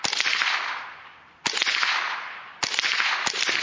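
Four single shots from an AR-style semi-automatic rifle at uneven intervals, each followed by a long echo. The rifle's home-modified trigger is not resetting the hammer properly.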